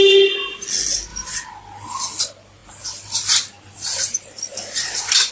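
Fingers rubbing oil into maida flour in a stainless steel plate, working in the moyan before kneading: repeated soft scraping strokes against the flour and the metal. It opens with a brief metallic ring from the steel plate.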